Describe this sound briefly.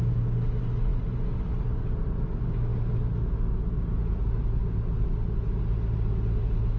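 Nissan NV200's 1.5 dCi four-cylinder diesel engine and road noise during steady driving.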